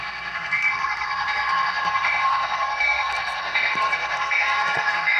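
Model diesel locomotive pulling a freight train along its track, a steady running sound with a repeating pattern of tones that grows louder about half a second in as it approaches, with a few faint clicks.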